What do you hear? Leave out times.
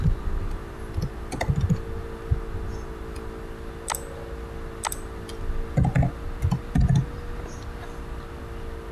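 Computer mouse clicks and short runs of keyboard typing, coming as scattered sharp clicks, with a few dull low thumps on the desk.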